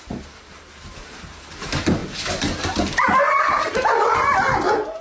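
German Shepherd whining and yelping in a high, wavering voice for about two seconds, starting a little past halfway, after a few soft thumps.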